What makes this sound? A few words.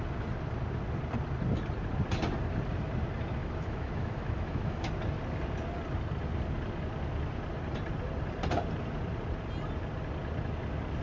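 machine rumble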